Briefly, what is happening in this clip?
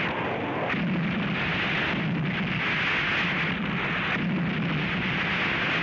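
Artillery bombardment.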